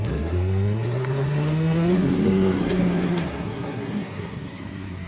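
Off-road 4x4's engine revving up under throttle. Its pitch climbs for about two seconds and holds, then drops back toward idle about three seconds in.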